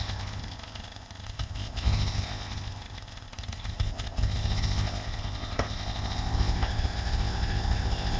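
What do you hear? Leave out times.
Small tractor engine working under load as its front blade pushes a heap of soil.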